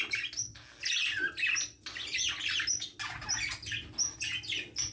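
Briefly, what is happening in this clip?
A flock of budgerigars chattering and warbling: many quick, overlapping high chirps and squawks with hardly a pause, over a faint steady hum.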